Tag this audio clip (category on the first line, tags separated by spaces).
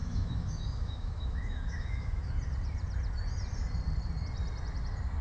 Soundscapes > Nature
phenological-recording field-recording natural-soundscape soundscape alice-holt-forest nature meadow raspberry-pi